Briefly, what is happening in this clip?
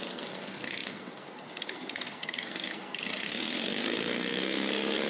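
Small garden pulling tractor's engine run hard while dragging a weight-transfer sled.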